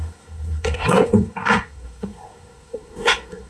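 Small tools and phone parts handled on a workbench during an iPhone screen replacement: four sharp taps and clicks in two pairs, the second the loudest.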